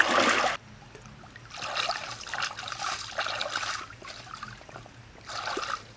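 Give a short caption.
Water splashing in irregular bursts as hands scoop and work in a shallow stream.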